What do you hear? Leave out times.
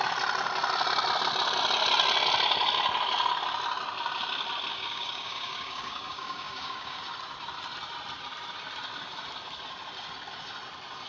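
Sound decoder of a Bachmann Class 37 model diesel locomotive playing through an upgraded double iPhone speaker.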